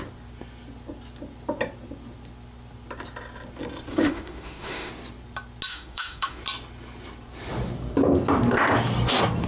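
A small metal blade scraping and clicking against a cast-iron plane body as paint-stuck skewer pins are picked out of its holes: scattered light clicks, a quick run of sharp metallic clicks a little past the middle, and louder handling clatter near the end.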